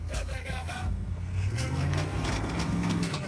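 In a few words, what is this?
SUV engine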